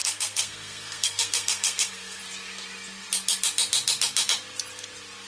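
Hammer striking a steel chisel cutting into a dry driftwood root, in three quick runs of taps at about eight a second, with pauses between them. A steady mechanical hum runs underneath.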